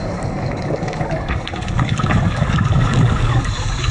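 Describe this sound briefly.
Underwater water noise on a diving camera: a steady rushing hiss.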